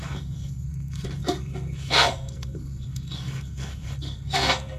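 Two short animal calls, about two seconds and four and a half seconds in, over a steady low hum.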